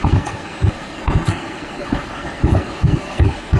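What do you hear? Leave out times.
Computer keyboard being typed on: a faint, irregular run of soft, dull keystroke taps.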